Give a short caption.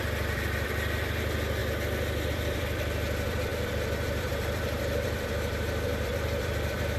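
Case Ingersoll 226 garden tractor engine running steadily with the front snowblower's jack shaft, belt and chain drive turning the auger.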